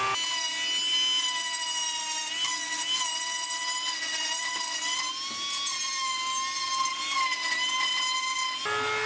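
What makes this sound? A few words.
rotary tool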